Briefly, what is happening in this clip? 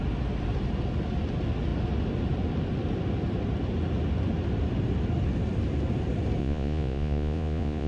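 Steady low rumble of a car rolling slowly and idling, heard from inside the cabin.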